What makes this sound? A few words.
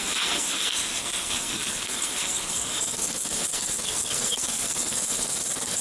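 insects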